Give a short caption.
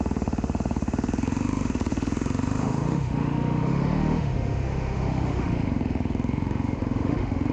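Enduro dirt-bike engine being ridden, its pitch repeatedly rising and falling as the throttle opens and closes, with wind on the microphone.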